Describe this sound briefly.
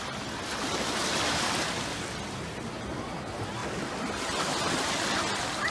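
Small waves washing up over the shallows of a sandy beach.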